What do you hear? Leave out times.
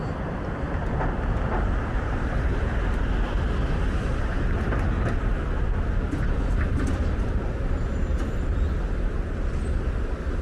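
City street traffic: a steady low rumble of passing vehicles.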